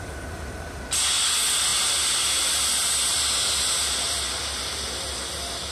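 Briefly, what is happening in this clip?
CFR Class 40 (LE 060 EA) electric locomotive moving slowly with a steady low hum.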